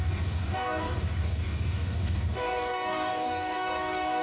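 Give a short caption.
Union Pacific freight locomotives led by an EMD SD70M pass close by with a steady heavy diesel drone.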